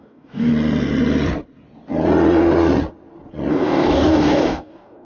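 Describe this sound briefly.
Reconstructed roars of the short-faced bear Arctotherium angustidens, made from a human voice digitally processed with modern mammal sounds.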